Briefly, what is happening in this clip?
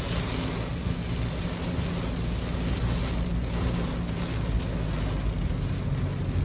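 Heavy rain on a 2021 Mitsubishi Mirage's roof and windshield, heard from inside the cabin while driving, over a steady low road rumble and the noise of its Vredestein Quatrac tyres on the wet road.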